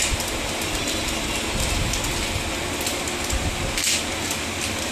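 Brief crinkling clicks of a candy wrapper and M&M's candies being poured into a small plastic candy dispenser, twice: just after the start and about three and a half seconds in.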